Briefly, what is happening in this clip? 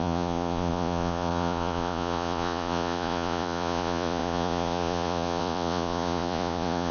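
Steady engine drone and road noise inside the cabin of a moving vehicle cruising at an even speed.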